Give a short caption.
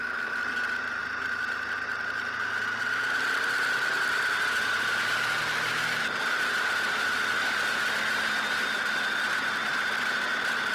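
Onboard sound of a BMW R 1200 GS boxer-twin motorcycle riding along: a loud, steady high whistle over the engine and road noise.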